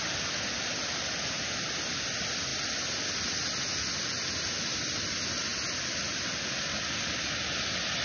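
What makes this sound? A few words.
waterfall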